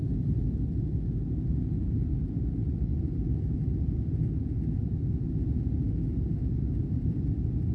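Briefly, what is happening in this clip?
Steady low rumble of a Boeing airliner's engines and rushing air, heard from inside the passenger cabin during the climb after takeoff.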